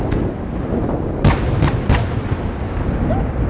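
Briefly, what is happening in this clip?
Aerial firework shells bursting.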